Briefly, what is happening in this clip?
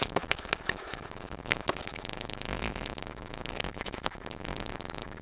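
River water heard through a camera held underwater.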